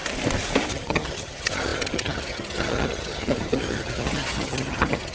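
2019 Giant Reign mountain bike ridden over a rough trail: a steady rumble of the tyres with irregular clicks and knocks as the bike rattles over bumps.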